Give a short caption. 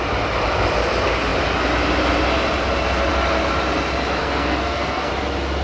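A heavy diesel vehicle passing close by.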